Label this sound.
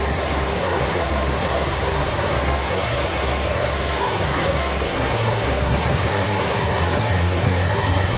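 diesel railcar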